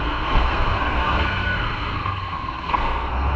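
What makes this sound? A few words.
motorcycle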